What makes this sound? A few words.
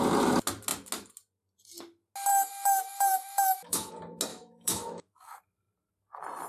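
power tool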